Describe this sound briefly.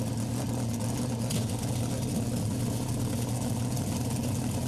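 Big-block V8 dirt modified race engine idling steadily and loudly, with a deep lumpy rumble.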